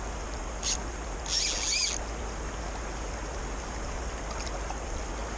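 Creek water running as a steady rush, with two brief high-pitched buzzes about a half and one and a half seconds in.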